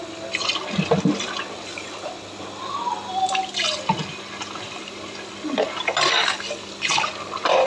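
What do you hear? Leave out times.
Kitchen tap running into a sink while glasses and a plastic bottle are rinsed by hand, with occasional clinks and knocks of the dishes against the sink.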